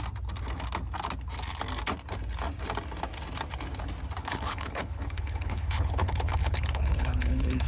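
Quick, irregular clicks and rattles of hard plastic as the truck's climate control panel is handled and worked loose in its dash opening, over a steady low hum that grows louder toward the end.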